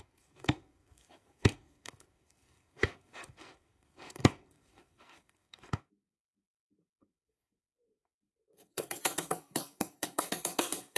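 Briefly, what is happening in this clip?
Foam-bead slime being squeezed and stretched by hand, crackling and popping.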